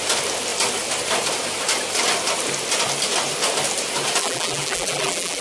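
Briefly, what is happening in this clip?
Steady rain falling on clay roof tiles and foliage, with water dripping and streaming off the eaves in many small patters. A bird calls in the background with low, repeated notes.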